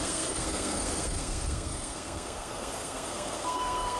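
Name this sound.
jet airliner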